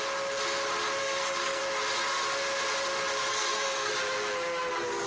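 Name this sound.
steam whistle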